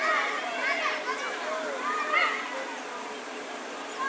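Several children shouting and calling to each other while playing football, with high voices overlapping in short bursts.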